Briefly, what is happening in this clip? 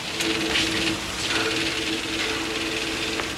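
A train passing close by: a steady rumbling hiss.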